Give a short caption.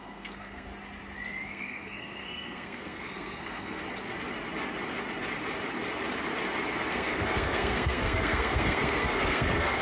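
Horizontal band sawmill driven by a 4 HP electric motor, running up to speed.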